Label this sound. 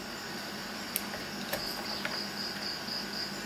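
bench vise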